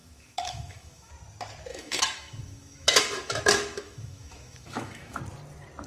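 Aluminium cooking pot and lid clanking as they are handled: a few metal clinks, then the lid clattering onto the pot, loudest about two and a half to three and a half seconds in. Softer taps and knocks follow.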